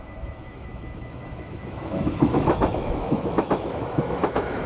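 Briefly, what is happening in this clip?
A train passing over a level crossing.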